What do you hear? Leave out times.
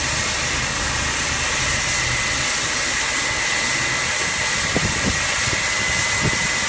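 NSWGR 36 class steam locomotive 3642 hissing steadily as steam escapes while it stands on a slowly turning turntable, with a faint high whistling tone running through the hiss.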